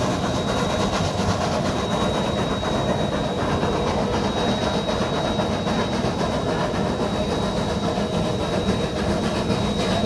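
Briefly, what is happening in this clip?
Three-truck Shay geared steam locomotive hauling open narrow-gauge passenger cars upgrade.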